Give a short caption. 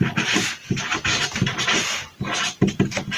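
Felt-tip marker rubbing across paper in short, irregular strokes, with breathing close to the microphone.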